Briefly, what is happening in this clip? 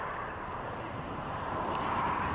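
Steady running noise of a moving vehicle, swelling and easing a little.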